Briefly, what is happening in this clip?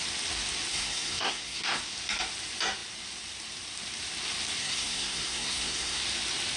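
Beef intestines and heart sizzling steadily on a hot griddle, with sharp clicks of tongs against the meat and griddle plate as the pieces are turned, in clusters a few times.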